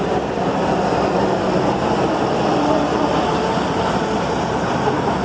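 Astec Prosizer 3600 crushing and screening plant running, with crushed recycled asphalt pouring off the end of a stacking conveyor onto a stockpile. Steady, dense mechanical noise with a few faint steady hums under it.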